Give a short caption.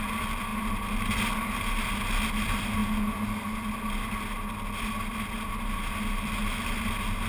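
Road and wind noise from a moving car, picked up by a camera mounted outside the car's door, with a steady drone underneath.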